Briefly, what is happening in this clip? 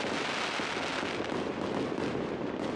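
Fireworks display: a dense, continuous run of rapid crackling and popping from aerial shells bursting.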